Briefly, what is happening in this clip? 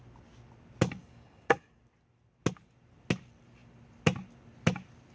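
Block of wood hammering a water-soaked knot in a heavy-duty 2-inch ratchet tie-down strap that rests on another wooden block.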